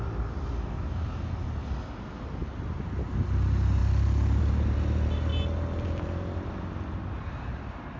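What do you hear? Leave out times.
Steady city road traffic around a large roundabout.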